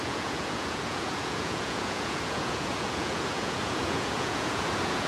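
Steady, even rush of water from a glacier-fed mountain river and the waterfalls feeding it.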